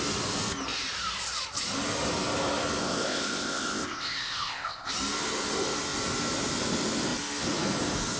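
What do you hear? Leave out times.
Ingco 1400W electric pressure washer starting up and running with a steady motor hum, its water jet hissing against a car's wheel and wheel arch.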